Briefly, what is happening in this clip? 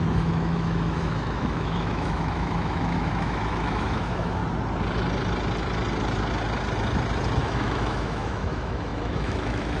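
Slow street traffic passing close by.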